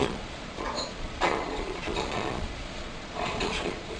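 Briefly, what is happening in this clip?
A birdcage rattling and knocking irregularly, with scraping, as a cockatiel rubs itself against a perch in the cage.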